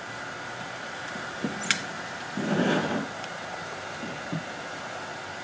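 A tablet being set into the spring clamp of a tablet mount on a drone remote controller: a sharp click about one and a half seconds in, a soft muffled handling sound a second later and a few light ticks, over steady room hiss.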